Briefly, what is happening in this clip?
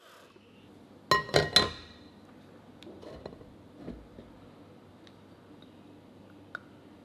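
Electric hand mixer beating stiff cookie dough in a glass bowl.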